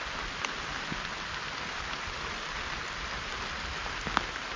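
Light rain falling, a steady patter with a few louder single drops standing out, the clearest one near the end.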